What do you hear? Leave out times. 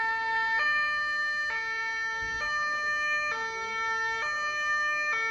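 Fire engine sirens.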